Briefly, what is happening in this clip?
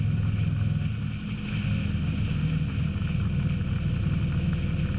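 Honda VTX 1300's V-twin engine running steadily at cruising speed, with wind and road noise.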